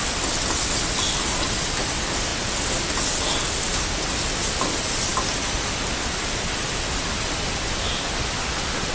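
Dried red chillies frying in hot oil: a steady, soft sizzle with a few faint crackles.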